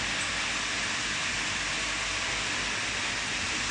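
Automatic lotion pump assembly machine running, with its vibratory parts feeders: a steady, even mechanical whirring noise with no distinct clicks or knocks.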